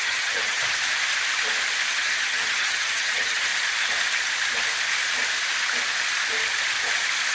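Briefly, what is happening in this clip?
Steady rushing of a stream, with the faint, regular exhaust beats of the Talyllyn Railway's steam locomotive Tom Rolt as it pulls its train away.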